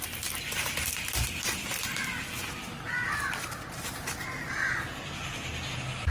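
A large leaf rustling and crumpling as it is folded over the open end of a bamboo tube, with a few light handling knocks. Three short, harsh bird calls sound in the background, and a low rumble comes in near the end.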